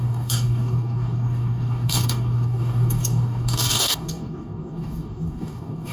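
Metal tongs clinking against a ceramic plate and bowl as sliced meat is piled onto a plate of tteokbokki: a few separate clinks, then a quick loud clatter about four seconds in. A low steady hum underneath stops right after the clatter.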